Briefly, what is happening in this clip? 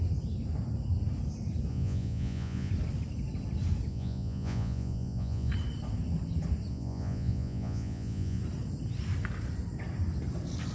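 Outdoor ambience: a steady high-pitched drone of insects over a low steady rumble, with a few faint clicks.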